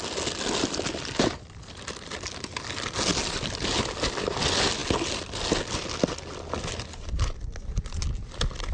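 A thin plastic grocery bag crinkling and rustling as hands dig through it, handling a clear plastic tackle box and a small plastic packet, with irregular crackles throughout.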